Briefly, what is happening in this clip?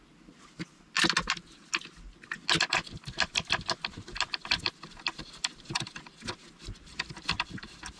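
Clicking, tapping and rattling of hard plastic parts and small hand tools as a plastic gear housing and small motor are fitted together by hand.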